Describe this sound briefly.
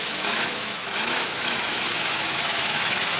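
Demolition derby cars' engines running and revving together in a dense, steady din, with crowd noise from the stands mixed in.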